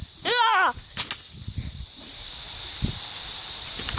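A child's short yell, then two sharp cracks about a second in, a stick or bamboo cane striking during a play sword fight. A dull thump follows near the end.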